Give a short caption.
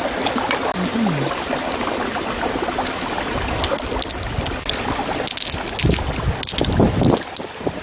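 Cooked cockle shells clicking and cracking as they are pried open and handled by hand.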